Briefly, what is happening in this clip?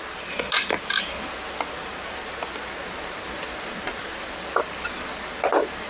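Scattered sharp clicks and taps of a small screwdriver working the metal screws of an épée body-cord plug, with small screws and parts dropped into a plastic tray.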